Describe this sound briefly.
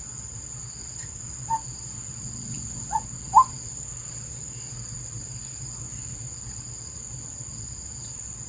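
White-breasted waterhen giving seven short, sharp single call notes, spaced out, with two of them in quick pairs. A steady high insect drone runs behind them.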